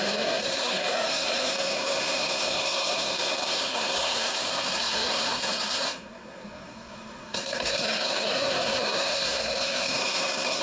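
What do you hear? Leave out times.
Wire-feed welder arc crackling and hissing steadily as weld beads are run down the inside of a cast-iron diesel engine cylinder liner; the beads shrink the liner as they cool so it can be driven out.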